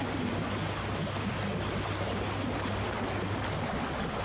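Steady rushing of water flowing in a small river.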